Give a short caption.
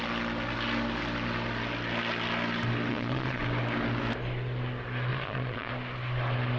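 Avro Lancaster's four Rolls-Royce Merlin V12 engines droning steadily in a flypast.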